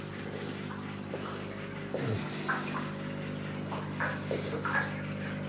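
Steady electrical hum with water bubbling and trickling from aquarium sponge filters driven by an air pump, with a few faint plinks.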